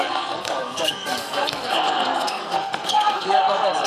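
A basketball being dribbled on an outdoor hard court, a run of repeated bounces, under the overlapping chatter of players and onlookers.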